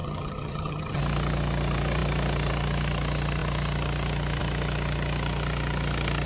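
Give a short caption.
Wood-Mizer LT15 Start portable bandsaw sawmill running with its blade cutting through a Douglas fir cant: a steady engine drone whose pitch and loudness change abruptly several times.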